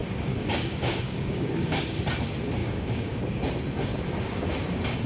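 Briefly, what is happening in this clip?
Passenger train running at speed, heard from an open coach door: a steady rumble and rush of air, with wheels clattering over rail joints and points.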